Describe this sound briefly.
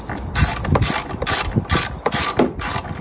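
Ratchet wrench clicking as a bolt on the air filter box is loosened.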